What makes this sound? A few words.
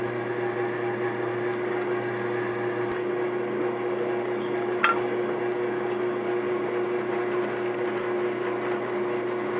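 drill press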